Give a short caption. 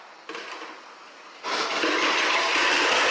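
Self-serve ice dispenser dropping ice cubes into a paper cup.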